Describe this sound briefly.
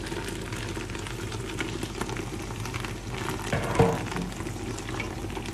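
Mint leaves, coriander and fried onions sizzling in hot oil in a stainless steel pot while a metal spoon stirs them, with light clicks and scrapes of the spoon against the pot.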